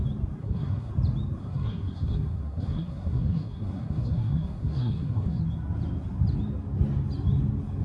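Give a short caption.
Outdoor ambience: a steady low rumble.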